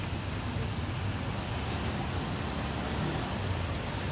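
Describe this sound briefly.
Steady low rumble of street traffic heard from a moving bicycle, with a van running just ahead; no single event stands out.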